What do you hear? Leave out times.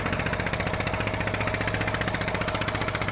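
A boat engine running steadily close by, with a rapid, even knocking beat and a low hum.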